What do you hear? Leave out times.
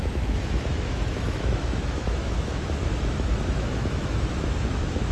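Steady loud rushing noise with a deep low rumble, unbroken throughout, from the falling water of Niagara Falls.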